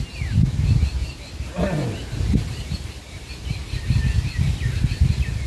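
Small birds chirping repeatedly, faint and high, over an uneven low rumble, with a brief voice about one and a half seconds in.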